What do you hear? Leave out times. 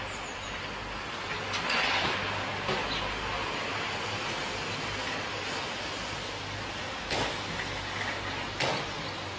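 Car hood being slammed shut.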